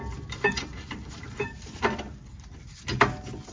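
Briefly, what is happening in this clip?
Irregular small metallic clicks and taps as a steel brake caliper bracket is held against the knuckle and its two 18 mm bolts are fitted and threaded in by hand.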